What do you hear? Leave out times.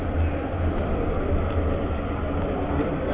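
Storm-driven sea water surging into the street, heard as a steady loud rush with a heavy, uneven low rumble.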